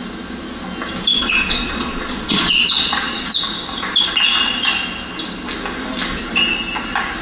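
Table tennis rally: the ball clicking sharply and irregularly off bats and table, with short high squeaks from sports shoes on the hall floor. It starts about a second in and dies away near the end.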